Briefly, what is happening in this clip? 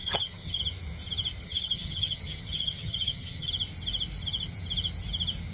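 Night chorus of crickets.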